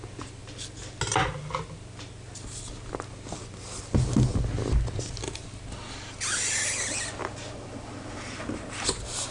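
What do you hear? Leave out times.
Cardboard gift box being cut open and handled: a knife slitting the paper seal stickers.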